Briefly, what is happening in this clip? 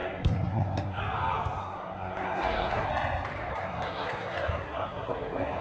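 Indoor soccer in a large, echoing turf hall: the ball being kicked and bouncing with sharp knocks, and players shouting to each other.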